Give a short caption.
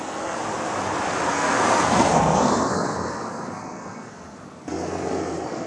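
A truck driving past on a road.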